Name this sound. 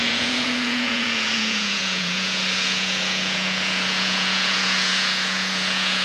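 tractor engine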